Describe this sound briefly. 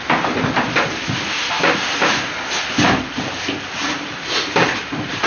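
Irregular knocks and clatter of hands working at food preparation, over a steady background noise.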